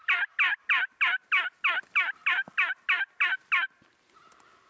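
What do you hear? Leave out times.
Loud, fast turkey yelping.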